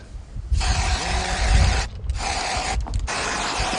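Three steady hissing bursts, one after another, each about a second long, with sharp starts and stops.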